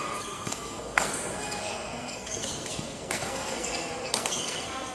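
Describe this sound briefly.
Badminton rackets hitting the shuttlecock, as sharp, irregularly spaced strikes throughout, with players' voices in between, echoing in a large sports hall.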